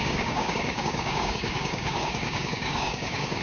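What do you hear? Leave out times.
Indian Railways express train.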